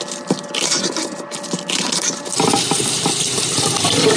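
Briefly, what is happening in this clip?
A knife cutting onion and tomatoes on a wooden chopping board: irregular sharp knocks of the blade against the wood.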